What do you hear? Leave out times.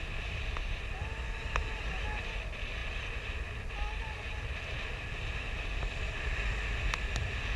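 Wind of paraglider flight rushing over an action camera's microphone.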